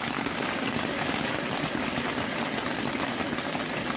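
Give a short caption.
Heavy rain falling on a tent, heard from inside: a dense, unbroken stream of drop hits on the fabric.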